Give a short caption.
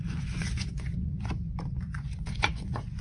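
Paper bills and clear plastic cash envelopes rustling and crinkling as they are handled, in many short irregular crackles over a steady low hum.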